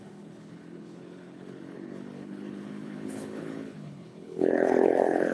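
A motor vehicle's engine on the road, a steady hum that slowly grows louder. Then a much louder pass begins just under four and a half seconds in and lasts about two seconds.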